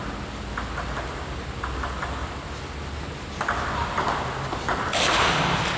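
Table tennis rally: the ball clicking off the paddles and the table, a few light ticks at first, then quicker and harder hits. The loudest crack comes about four and a half seconds in, followed by a brief rush of noise.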